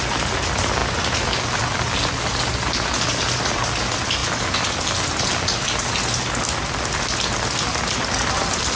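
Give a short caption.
Heavy rain falling on wet paving and rooftops: a steady hiss with many sharp drop hits scattered through it.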